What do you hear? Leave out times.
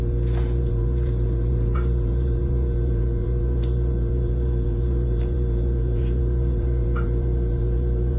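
A steady low hum made of several held tones that never change, with a few faint, light clicks scattered through it.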